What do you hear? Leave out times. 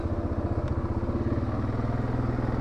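A 2017 Yamaha Grizzly 700 ATV's single-cylinder engine running steadily under way. Its pitch rises and falls gently with the throttle as it rides along a gravel trail.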